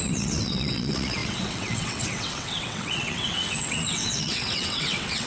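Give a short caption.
Thunderstorm.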